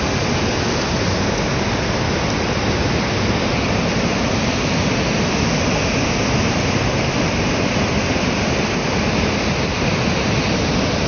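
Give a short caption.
Steady rushing noise of a fast mountain river.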